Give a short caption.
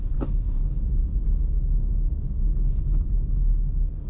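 Steady low rumble of a car driving, engine and road noise.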